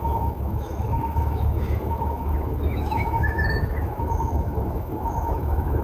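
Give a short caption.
Birds calling.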